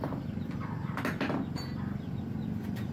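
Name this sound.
chicken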